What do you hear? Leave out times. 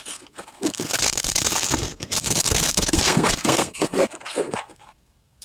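Irregular bursts of scraping and rustling noise with short quiet gaps.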